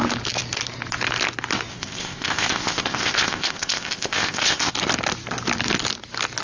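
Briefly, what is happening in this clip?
Plastic poly mailer crinkling and tearing as it is cut with scissors and pulled open by hand.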